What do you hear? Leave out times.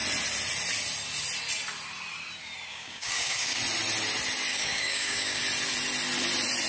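Maktec circular saw running in a guide jig and cutting into a pallet-wood panel.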